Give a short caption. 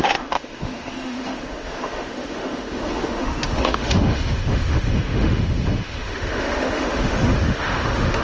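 Mountain bike running down a loose, rocky dirt trail: steady wind noise on the camera's microphone over the crunch of tyres on gravel, with scattered sharp clicks and knocks from the bike over bumps.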